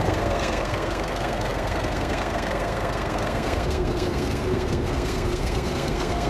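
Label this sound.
locomotive engine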